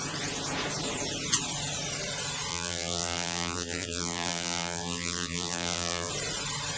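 Steady rushing noise over a low hum, its tone sweeping slowly up and down like a jet flanging.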